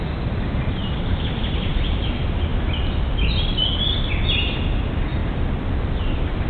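Common crane calling: faint, high chirping notes in a quick series, loudest about three and a half to four and a half seconds in, with a few more near the end. Under them is a steady low hiss.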